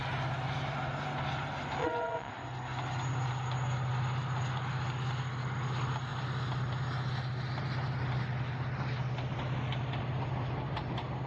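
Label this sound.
diesel locomotive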